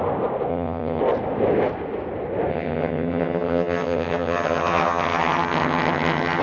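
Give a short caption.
Jet noise of an F-15 Eagle's twin turbofan engines at high power during a display pass. It swells to its loudest.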